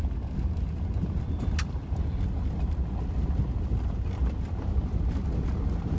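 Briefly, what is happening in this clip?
Off-road vehicle driving slowly on a gravel road: a steady low rumble of engine and tyres on gravel.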